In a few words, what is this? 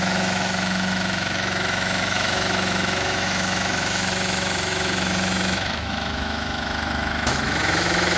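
pressure washer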